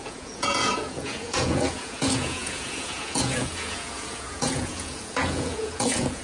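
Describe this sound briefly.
Perforated stainless-steel skimmer scraping and knocking against an aluminium kadai as eggs are broken up and stirred into frying prawns, over a light sizzle of hot oil.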